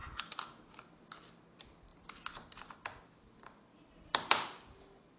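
Small plastic clicks and taps as the adapter insert of a magnetic phone charging dock is pulled out and the original fitted back by hand, with a louder double click about four seconds in.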